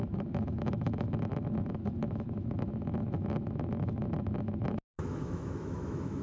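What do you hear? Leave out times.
Steady roar inside the cabin of a Boeing 777-300ER in flight, from its GE90 engines and the airflow over the fuselage, heard at a window seat by the wing.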